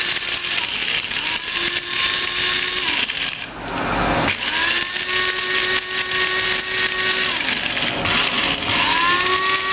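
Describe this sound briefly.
Electric blade spice grinder running in four pulses, its motor whine rising as each pulse starts and falling away as it is let go. Toasted whole spices, mustard seeds, cloves, cumin, coriander, peppercorns and fennel, rattle against the lid as they are ground to a smooth powder.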